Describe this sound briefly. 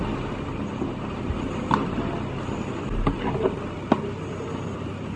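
Light clicks and taps from raw chicken wings and seasoning being handled in a plastic tub, over a steady background rumble.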